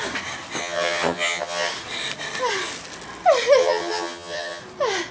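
Out-of-breath panting and laughter from girls who have just been running, with the loudest burst of laughing about three and a half seconds in and a shorter one near the end.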